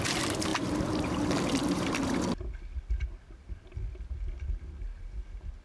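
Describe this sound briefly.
Oars paddling and splashing in river water as an inflatable dinghy is rowed, over a low rumble of wind on the microphone.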